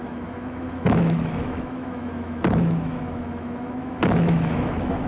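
Mark 10 (Limbo) three-barrelled anti-submarine mortar firing on a destroyer's deck: three loud shots about a second and a half apart, each dying away over a second, over a steady low hum.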